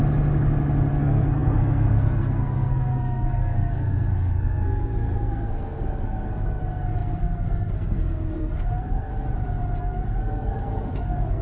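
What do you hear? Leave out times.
Mercedes-Benz Citaro Facelift city bus engine and automatic gearbox, heard from on board, pulling up through gear changes with the engine note stepping in pitch in the first part.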